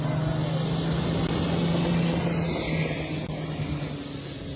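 Engine of a modified longtail racing boat running flat out as the boat speeds past close by. The engine hum is steady and low, with a rush of water spray; it is loudest about one and a half seconds in and then fades as the boat moves away.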